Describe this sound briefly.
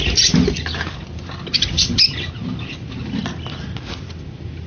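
Budgerigars stirring in a cage.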